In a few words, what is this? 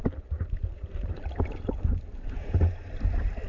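water splashing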